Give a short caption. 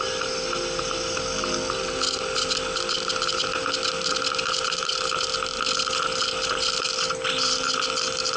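Metal dental hand instruments tapping and scraping on a front tooth as composite is tamped and smoothed around a bonded pontic.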